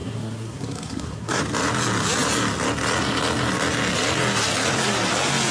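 Motorcycle engine idling steadily, then revved repeatedly from about one and a half seconds in, louder, with the pitch rising and falling.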